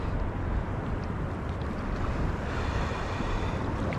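Wind buffeting the microphone over choppy sea water lapping and sloshing, a steady rushing noise with a deep rumble.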